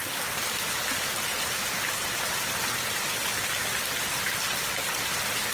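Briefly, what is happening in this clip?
Heavy rain pouring down, splashing steadily onto a flooded lawn and walkway.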